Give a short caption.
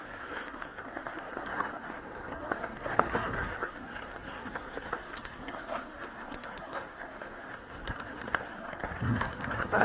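Mountain bike rolling down rocky singletrack: tyres crunching over gravel and loose rock, with frequent small rattles and knocks of the bike and handlebar camera mount. The sound is muffled, as through a cased action-camera microphone.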